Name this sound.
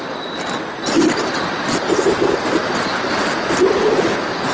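wind noise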